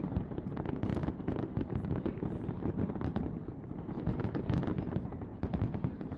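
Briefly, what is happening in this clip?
Fireworks display going off.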